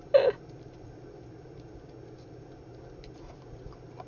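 A brief vocal sound, a short "uh" or hum, about half a second in. Then quiet room tone with a few faint small clicks and taps as papers and craft supplies are handled on the work table.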